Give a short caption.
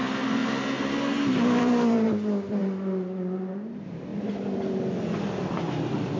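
Rally car engines driven hard at close range: a Peugeot 205 rally hatchback revving high, the pitch climbing and dropping with each gear change and lift.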